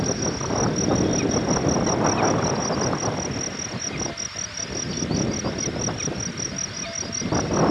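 A steady, fast-pulsing high insect trill, like a cricket's, runs throughout over an uneven rushing noise of wind on the microphone, which eases off about halfway through and picks up again near the end.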